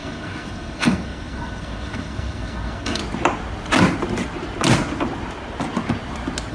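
Plastic evaporator fan cover of an old Toshiba refrigerator being pressed into the freezer compartment by hand: a handful of sharp plastic clicks and knocks as it seats, the two loudest about three and a half and four and a half seconds in.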